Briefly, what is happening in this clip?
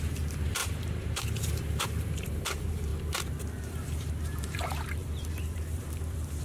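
Hands slapping and splashing muddy water in a small hole.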